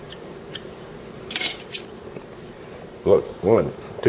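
Stainless steel kitchen knives clinking against each other as they are handled in a pile: a few light clicks, then a brief metallic clatter about one and a half seconds in.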